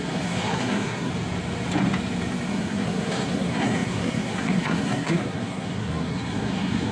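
Hidromek wheeled excavator's diesel engine running steadily, getting louder about six seconds in, with a few sharp clanks between about one and a half and five seconds in as the arm and bucket work the earth.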